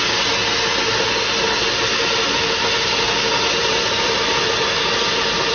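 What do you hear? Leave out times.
A lit gas stove burner running with a steady hiss and hum, with a few soft knocks of a pot on the burner grate.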